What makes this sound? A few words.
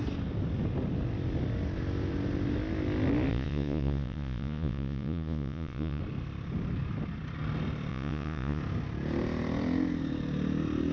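motorcycle engine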